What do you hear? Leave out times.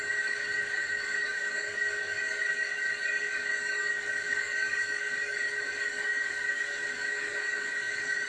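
A steady high-pitched whine made of several held tones.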